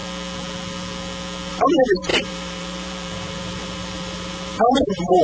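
Steady low electrical mains hum, with two short snatches of a man's speech: one about one and a half seconds in and one near the end.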